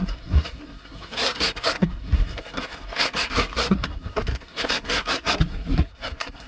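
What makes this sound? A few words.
fish tape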